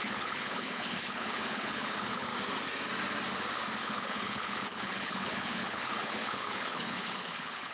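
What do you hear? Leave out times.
Husqvarna YTH2448 riding lawn tractor's engine running steadily while the tractor drives. The owner believes its governor is set wrong.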